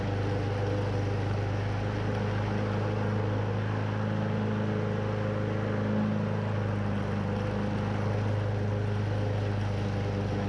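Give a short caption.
Toro Super Recycler walk-behind mower's Honda single-cylinder engine running steadily at full speed, with the blade cutting moderately wet, tall grass.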